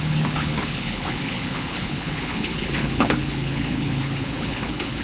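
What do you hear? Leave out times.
Steady low roar of the strong flame under a wok, with food sizzling in the pan.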